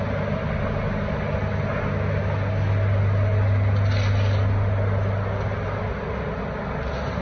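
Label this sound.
machine hum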